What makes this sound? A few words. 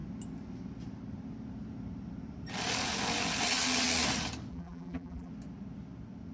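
cordless ratchet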